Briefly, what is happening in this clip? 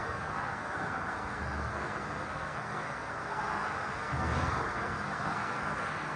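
Ice hockey rink ambience.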